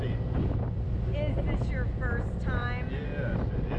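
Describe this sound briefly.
A man talking over the steady low rumble of a large fishing party boat under way, with wind buffeting the microphone.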